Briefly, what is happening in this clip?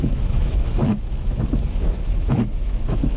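Rain drumming on a moving truck, heard from inside the cab over a low road rumble.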